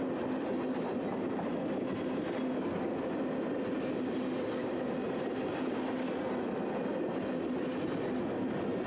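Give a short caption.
Freight train tank cars rolling past: steel wheels on the rails make a steady, loud rumble with a steady ringing tone running through it.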